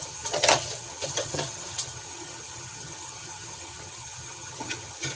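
Cumin seeds sizzling in hot oil in a kadhai: a steady hiss with scattered crackles, the sharpest pops about a second in, around two seconds in and near the end.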